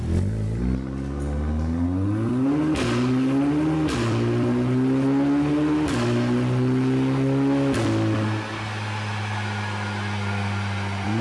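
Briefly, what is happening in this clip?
Audi S3's turbocharged 2.0-litre four-cylinder through a non-resonated Milltek Sport cat-back exhaust, accelerating on a dynamometer. The engine note climbs and drops back several times as it shifts up through the gears, with a sharp crack at each shift.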